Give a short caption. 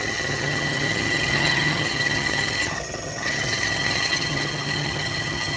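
Drill press running, its twist bit cutting a rivet hole through a steel tong blank: a steady motor whine with rough cutting noise.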